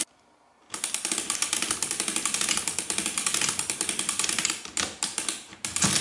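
Friden STW 10 mechanical calculator's mechanism running: a fast, steady train of ratcheting clicks and clatter. It breaks off into silence for a moment about half a second in, and thins out briefly near the end.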